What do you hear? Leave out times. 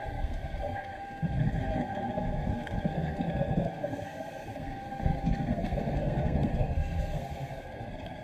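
A scuba diver's regulator breathing heard underwater through the camera housing.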